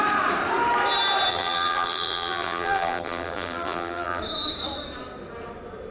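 Players and spectators shouting over one another, loudest in the first three seconds, with footfalls and thumps on the court. A referee's whistle is blown three times: a blast of about a second early on, a short one right after it, and a last one near the end, as play is stopped.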